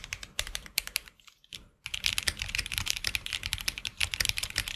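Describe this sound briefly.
Mechanical keyboard with Akko Snow Blue Grey linear switches (43 gf) and PBT double-shot Cherry-profile keycaps, on a Tofu 60 2.0 with aluminium plate and case and plate foam, being typed on. There are a few separate keystrokes and a brief pause.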